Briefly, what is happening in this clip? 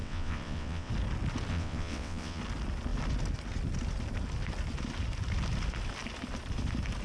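Wind buffeting the helmet camera's microphone, with the rumble of knobby mountain-bike tyres on gravel and dirt and the rattle of the bike over rough ground on a fast downhill run.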